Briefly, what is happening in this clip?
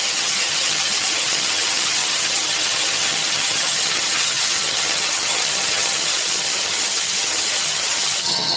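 CNC gantry router spindle running with a steady high whine as a single-flute upcut bit cuts the composite nameplate sheet.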